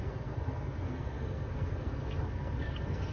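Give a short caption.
Steady low rumble of a semi-truck loaded with concrete barriers on a flatbed, running at highway speed: engine, tyre and wind noise.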